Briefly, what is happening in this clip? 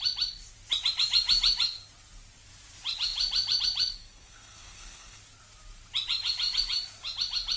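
Spine-tailed logrunner (Australian logrunner) calling.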